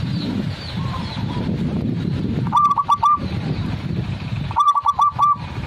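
Zebra dove (perkutut) cooing: two short phrases of four or five quick, clipped coos, about two seconds apart, over a steady low background rumble.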